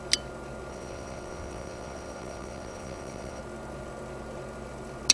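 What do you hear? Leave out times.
Clear-cased 12-volt relay, driven by a PICAXE microcontroller through a Darlington driver chip, clicking as it switches.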